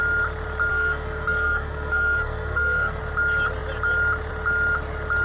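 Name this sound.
reversing alarm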